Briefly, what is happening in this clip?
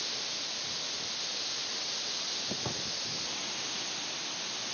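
Waterfall in full flow, water pouring over rock ledges in a steady, unbroken hiss-like rush.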